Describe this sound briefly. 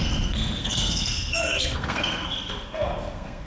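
A basketball bouncing on a hardwood gym floor during live play, with players' indistinct shouts and calls in the gym.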